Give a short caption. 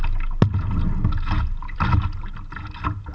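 Kayak paddling heard through a chest-mounted camera's waterproof case: a muffled, rumbling wash of water and movement with frequent knocks and splashes from the paddle strokes against the plastic hull and the water.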